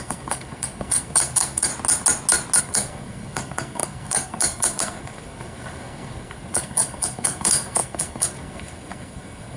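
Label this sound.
hobby knife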